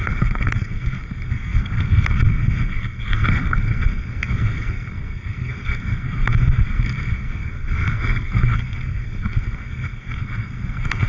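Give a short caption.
Skis hissing and swishing through snow while skiing downhill.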